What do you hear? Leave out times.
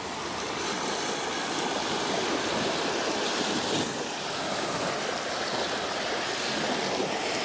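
Small sea waves breaking and washing up over sand at the shoreline, a continuous surf noise that swells and eases as each wave runs in.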